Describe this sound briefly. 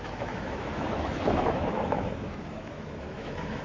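A car driving along a dirt track, heard under wind rumbling on the microphone.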